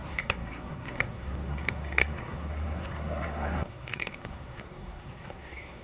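A calico cat crunching dry kibble, a scatter of sharp crunches at irregular intervals. A low hum sits underneath for a couple of seconds and cuts off suddenly about three and a half seconds in.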